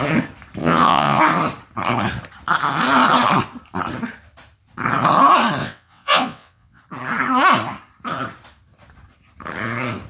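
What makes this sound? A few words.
dog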